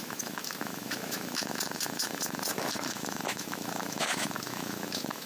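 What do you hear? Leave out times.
A kitten purring softly and steadily while it nurses, with scattered faint clicks over the purr.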